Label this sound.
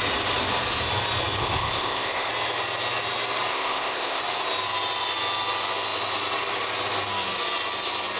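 circular saw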